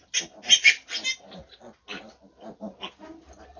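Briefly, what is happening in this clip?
A piglet squealing as it is caught and held by hand for an injection.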